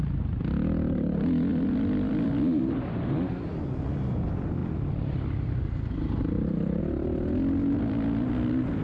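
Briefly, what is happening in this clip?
Motocross motorcycle engines revving on a dirt track, the pitch climbing and dropping over and over as the throttle opens and closes.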